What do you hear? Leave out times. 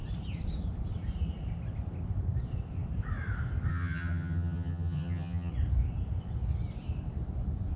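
Several wild birds singing and calling, with many short high chirps.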